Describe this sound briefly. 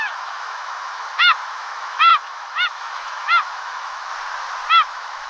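Gulls calling: about eight short calls at uneven intervals over a steady background hiss.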